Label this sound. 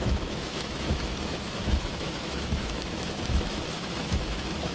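rain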